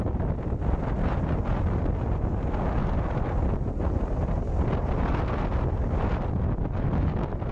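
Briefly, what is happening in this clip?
Strong sea wind buffeting the microphone in a steady low rumble, with the wash of breaking surf swelling underneath a few times.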